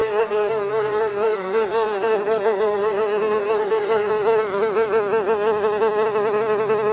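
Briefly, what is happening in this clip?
Housefly wings buzzing continuously, a steady drone whose pitch wavers slightly.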